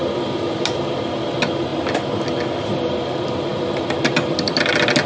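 Metal fork tapping and scraping on a glass plate as it works raw egg over the filling: a few scattered clicks, then a quicker run of clicks and a short scrape near the end, over a steady background hum.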